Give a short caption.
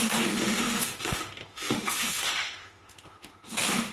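Knife cutting and scraping along the taped seam of a styrofoam box, in a series of irregular rasping strokes.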